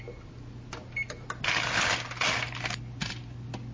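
Electric oven's control panel beeping twice as its buttons are pressed, about a second apart, followed by bursts of paper rustling, over a steady low hum.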